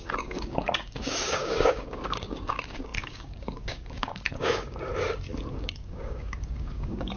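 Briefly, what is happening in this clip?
Close-miked eating sounds: king crab meat pulled from the shell, bitten and chewed, with many small wet clicks and smacks. There are a few longer, louder stretches.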